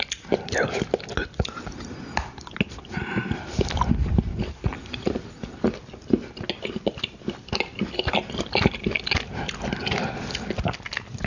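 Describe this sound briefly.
Close-miked chewing of a bitten-off piece of milk chocolate: wet mouth sounds with many small irregular clicks and smacks.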